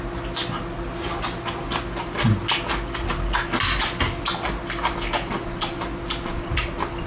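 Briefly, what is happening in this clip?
Eating jjamppong noodles with chopsticks: chopsticks clicking against the bowl and chewing.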